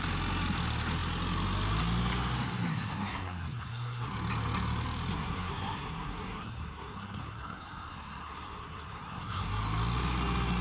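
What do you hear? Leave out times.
Kubota M6040SU tractor's diesel engine working under load as it drags a disc harrow through brush, its note swelling and easing several times, with a rough hiss of the discs tearing through the vegetation over it.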